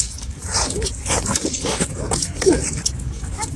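Scattered light clacks and knocks of training swords and footfalls during a sword sparring bout, with a few brief, faint high-pitched yelps in between.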